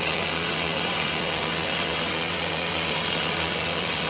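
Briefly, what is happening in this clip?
Pocket bike's small engine running steadily as it rides along.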